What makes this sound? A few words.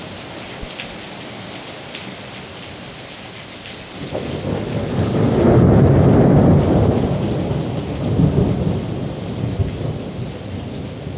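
thunderstorm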